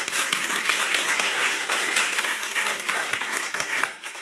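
Audience applauding: many hands clapping together, tailing off near the end.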